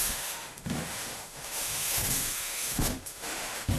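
Cardboard box and polystyrene foam packing scraping and rustling against each other as a packed computer case is pulled out of the box, with a few dull knocks.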